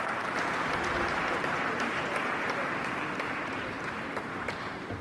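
Audience applauding, steady at first and fading out near the end.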